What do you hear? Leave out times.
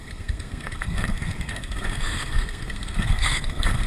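Rigid 29er mountain bike rolling over a rough, stony track: a steady low rumble with frequent sharp clicks and knocks as the bike rattles over stones.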